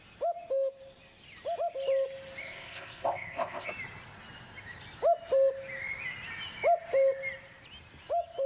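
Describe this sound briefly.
Birds calling.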